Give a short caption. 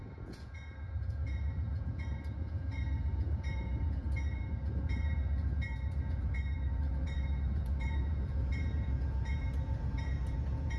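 GE Genesis diesel locomotive pulling a passenger train into the station, its engine rumbling louder as it comes alongside.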